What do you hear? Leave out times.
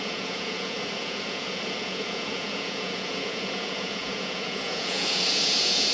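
Small bench metal lathe running steadily with its ER40 collet chuck spinning while a fired brass cartridge case is trimmed with a hand-fed high-speed steel bit.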